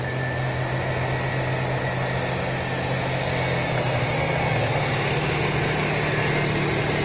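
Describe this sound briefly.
Youth racing ATV engines running at speed, their pitch repeatedly climbing and dropping as the riders accelerate and back off.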